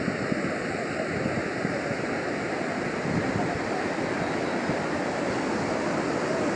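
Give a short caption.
Steady rush of sea surf washing up a flat sandy beach, mixed with wind on the microphone.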